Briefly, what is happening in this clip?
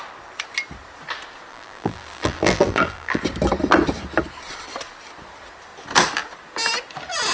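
Wooden boards knocking and clattering as they are handled and laid on a plank platform, a series of sharp irregular knocks.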